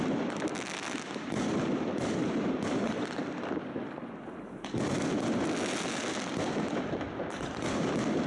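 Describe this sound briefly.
Many fireworks going off at once.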